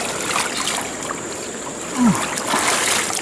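Water splashing and sloshing as hands grope and stir through a shallow muddy pool, over the steady rush of running stream water. A brief vocal sound stands out about one and a half seconds in.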